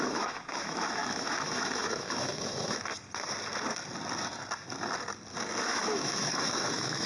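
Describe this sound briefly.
Skateboard wheels rolling on rough asphalt.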